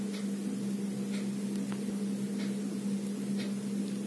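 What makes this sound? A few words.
ticking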